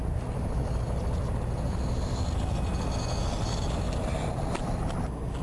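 Wind rumbling steadily on the microphone, with a faint, wavering high whine in the middle and a couple of light clicks near the end.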